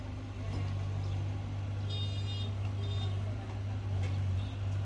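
Excavator's diesel engine running with a steady low drone. A high-pitched tone toots twice, about two and three seconds in.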